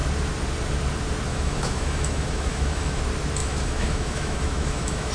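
Computer mouse and keyboard clicks, about six short, sharp clicks scattered over a few seconds, over a steady low room hum.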